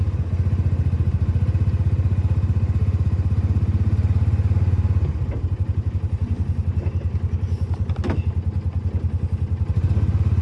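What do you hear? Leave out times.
Old plow truck's engine running, heard from inside the cab.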